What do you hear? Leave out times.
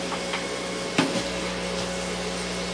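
AOYUE 852A hot-air rework station running while it reflows solder paste: a steady motor hum under the hiss of air from the hot-air gun.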